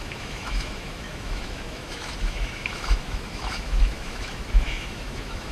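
Water sloshing and splashing around the legs of a person wading through shallow creek water, with irregular splashes about once a second. Low bumps on the body-worn camera's microphone come and go underneath.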